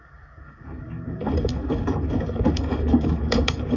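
Samsung front-loading washing machine's drum starting to turn again about a second in: a low motor hum with wet laundry sloshing and dropping in the drum, and a few sharp clicks, the loudest a quick pair past the middle.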